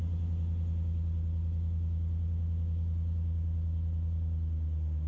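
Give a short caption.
2010 Ford F-150's engine running steadily as a low, even drone, with no rattle in it: the rattle has been fixed.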